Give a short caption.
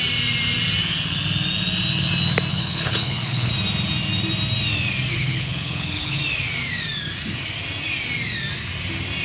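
Chainsaw running under load while cutting a tree.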